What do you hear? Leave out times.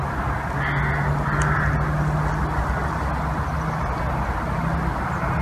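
Low, steady hum of a diesel locomotive's engine approaching unseen through a tunnel.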